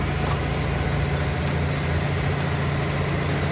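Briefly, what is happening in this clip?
Kenworth truck's diesel engine running steadily as it pulls a B-double loaded with about 40 tonnes of woodchips, with steady road noise.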